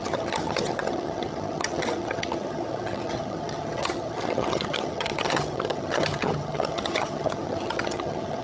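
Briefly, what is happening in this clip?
Packaging being handled as a box is opened: irregular crinkling, rustling and sharp clicks and knocks, over a steady background hum.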